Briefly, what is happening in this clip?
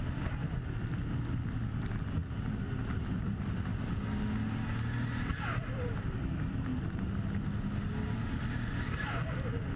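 1995 Nissan Skyline GT-R V-Spec's twin-turbo straight-six running hard at speed, heard from inside the cabin. Several falling whines come as the revs drop between corners.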